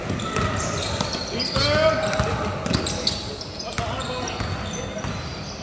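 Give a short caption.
Basketball game in a large gymnasium: the ball bouncing and knocking on the hardwood court amid indistinct shouts and voices of players and onlookers, echoing in the hall.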